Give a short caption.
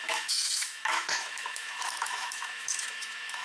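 Milling machine running a slitting saw through metal plate.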